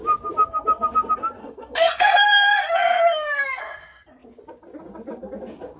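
Rooster crowing once, loud and about two seconds long, falling away at the end, over steady low clucking from hens. A thinner, held higher call comes a second before the crow.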